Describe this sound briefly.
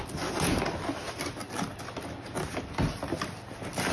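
Cardboard box being torn and wrenched open by hand.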